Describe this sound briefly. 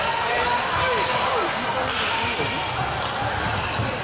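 Busy badminton hall: court shoes squeaking in short rising and falling squeals on the court floor and sharp racket-on-shuttlecock hits, over a steady background of many voices.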